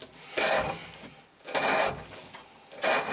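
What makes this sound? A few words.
knife whittling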